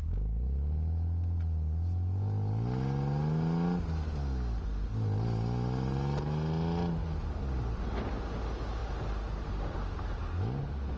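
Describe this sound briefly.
BMW M Roadster's S52 inline-six exhaust, heard at the tailpipes, accelerating through the gears: the note climbs in pitch and drops back at each of four upshifts.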